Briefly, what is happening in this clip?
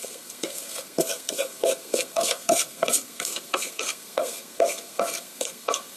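Wooden spatula scraping and knocking against a stainless steel mixing bowl as thick pancake batter is scraped out into a frying pan.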